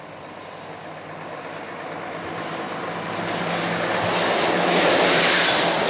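A road vehicle passing close by: engine and tyre noise grow steadily louder to a peak about four and a half seconds in, then ease slightly.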